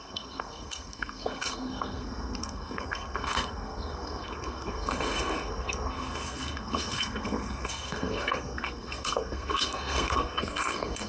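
A man chewing soft durian flesh with mouth open, with lip-smacking and finger-sucking: faint, wet, scattered clicks that grow busier toward the end.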